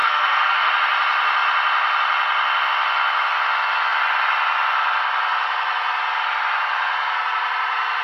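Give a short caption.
Standing sound of a DB class 111 electric locomotive from a ZIMO MX645R sound decoder, played through the Roco H0 model's small speaker while the model stands still.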